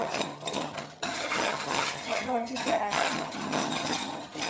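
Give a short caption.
Metal scraper scraping dried thinset off the exposed subfloor, mixed with ceramic hexagon tiles clinking and clattering as they are lifted and set down.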